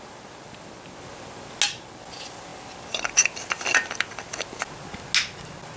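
Hard small clicks and taps from a 1:18 scale diecast model car being handled: two sharp clicks about three and a half seconds apart, with a quick run of lighter ticks and taps between them.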